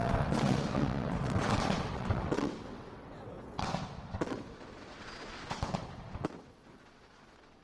Dzerginsk, near Nikolo-Ugreshsky Monastery, St. Nicholas the Miracle-Worker day